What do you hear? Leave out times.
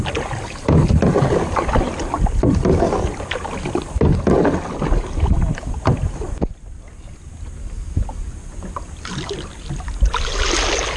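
Paddle strokes from a plastic sit-on-top kayak.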